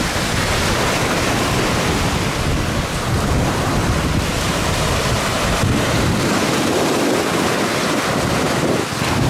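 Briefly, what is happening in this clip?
Choppy sea surf washing and breaking, with wind buffeting the microphone in a low rumble.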